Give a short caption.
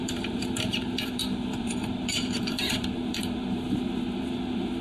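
Small metal parts and tools clinking and clicking as they are handled on a steel workbench, in scattered bunches of light knocks, over a steady low hum.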